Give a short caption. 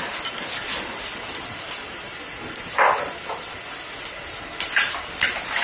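Scattered light clinks and knocks of cookware on a stovetop, over a faint steady high hiss.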